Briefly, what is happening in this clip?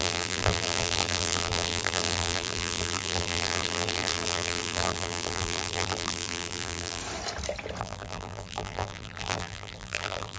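Wind rushing over the microphone of a moving motorbike, with road noise.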